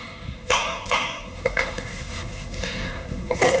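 A few light knocks and taps of a knife and chopped apple pieces on a cutting board, with a short scrape as the pieces are gathered up.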